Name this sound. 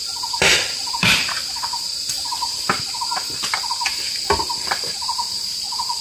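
chopping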